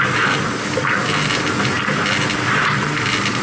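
Steady hum and hiss from a 35mm print's optical soundtrack running on a Steenbeck flatbed editor, with short soft noises from the film's sound at uneven moments over it.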